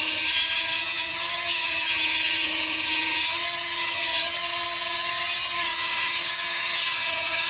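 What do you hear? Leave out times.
A Dremel rotary tool's cut-off wheel grinding through the metal wire of a flower-pot rack, with a steady high whine whose pitch wavers slightly as the wheel bites.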